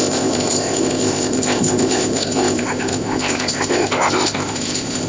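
A dog panting faintly, with light scuffling.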